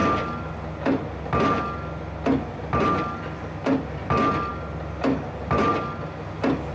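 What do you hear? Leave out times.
Junttan PM25 piling rig's hydraulic impact hammer driving a precast concrete pile.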